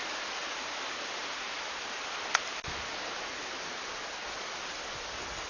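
Steady, even hiss of outdoor background noise, with one short click nearly two and a half seconds in and low rumbling through the second half.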